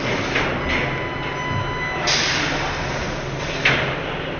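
Steady factory-floor machine noise with two short bursts of hissing, one about two seconds in and a briefer one near four seconds.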